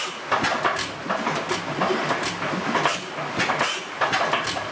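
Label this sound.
stationary engine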